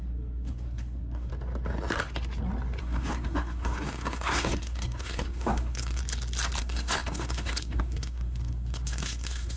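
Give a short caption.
Packs of Topps 2020 Series 2 baseball cards being torn open and handled: irregular crinkling and tearing of the pack wrappers, over a steady low hum.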